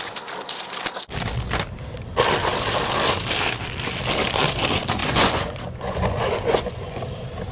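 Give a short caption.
Cardboard shipping box being opened by hand: crinkling, crackling and tearing of tape and cardboard.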